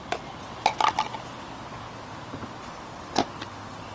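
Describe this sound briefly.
Claw hammer tapping wooden dowel pegs into a wooden log-cabin frame. A few scattered taps come first.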